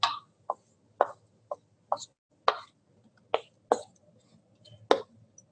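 Wooden spoon scraping and knocking against a wok as chopped-chili sauce is scooped out into a bowl: about ten short, sharp scrapes at irregular spacing, with a brief high beep at the very start.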